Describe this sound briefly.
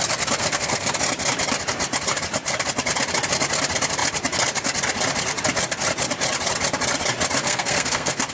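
Antonov An-2's Shvetsov ASh-62 nine-cylinder radial engine running steadily on a trailer-mounted test stand, with its propeller turning; a loud, even, rapid clatter of exhaust.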